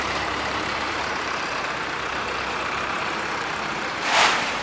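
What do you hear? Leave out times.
Mobile crane's diesel engine running steadily at idle.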